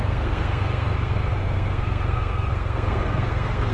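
Honda Super Cub C125's 125 cc single-cylinder four-stroke engine running steadily while riding, a constant low rumble mixed with road and wind noise.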